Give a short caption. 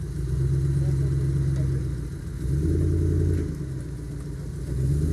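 Range Rover P38's 4.6-litre V8 with a custom exhaust, revving in three bursts of throttle and easing off between them as it crawls through deep mud ruts.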